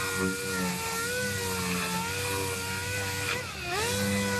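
Air-powered orbital sander whining steadily as it sands the bare steel of a repaired quarter panel. Its pitch dips sharply near the end as it bogs down, then recovers.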